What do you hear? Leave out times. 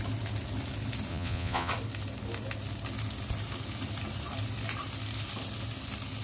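Sliced carrots, onions and red chillies sizzling in hot oil in a wok as they are stir-fried with a metal spatula, which clicks and scrapes against the pan now and then. A steady low hum runs underneath.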